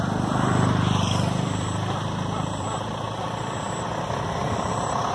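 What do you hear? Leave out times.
A motor vehicle passing.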